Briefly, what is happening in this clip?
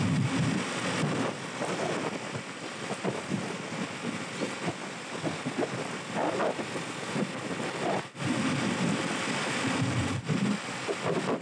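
Wind buffeting the microphone of a 50cc moped at riding speed, in uneven low gusts, with the small engine and tyre noise running underneath.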